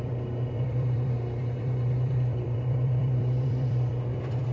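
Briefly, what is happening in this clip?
Volvo semi-truck's diesel engine idling with a steady low hum.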